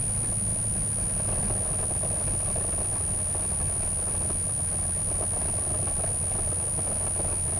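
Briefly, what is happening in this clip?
Cessna 182G Skylane's six-cylinder Continental O-470 engine running at low power while the aircraft rolls on the ground, heard inside the cockpit.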